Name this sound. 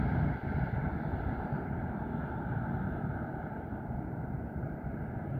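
engine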